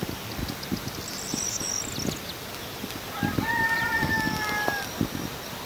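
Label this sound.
rooster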